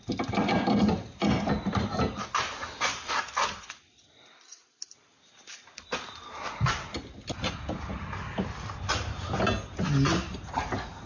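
Metallic clinks, small knocks and rattles of hardware as a new heim-joint (pillow-ball) anti-roll-bar end link is fitted and tightened under a car, stopping for a moment about three and a half seconds in, then a low steady hum with scattered clicks.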